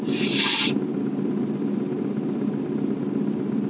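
A short breathy exhale in the first second, then a steady low hum inside a car.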